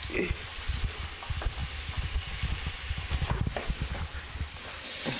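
Hash brown potatoes sizzling in hot grease in a frying pan, with low bumps and rumbles of handling. The sizzle swells louder near the end.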